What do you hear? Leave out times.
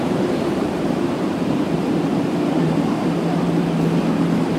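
Subway train sounds echoing in an underground station.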